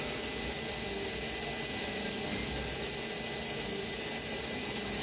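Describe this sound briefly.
CNC vertical machining centre milling a polyethylene worm screw.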